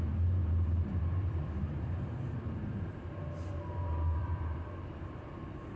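A bus engine running, heard from inside the passenger cabin as a steady low hum. Its note rises and falls a little around the middle, and the hum eases off about five seconds in.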